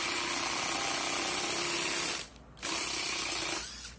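Cordless 12 V impact driver hammering a screw into a wooden block: one run of about two and a half seconds, a short break, then a second run of about a second that dies away near the end.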